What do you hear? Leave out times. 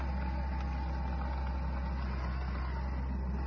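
Chain trencher's engine running at a steady speed as the trenching chain digs, a continuous deep drone with a faint steady whine above it.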